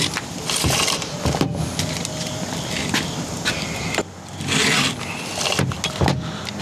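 A two-in-one chainsaw filing guide, its round file and flat file together, rasping across the cutter teeth of a Stihl chainsaw chain in a series of short strokes, with a brief pause a little before the middle. The round file sharpens each cutter while the flat file skims down the depth gauge.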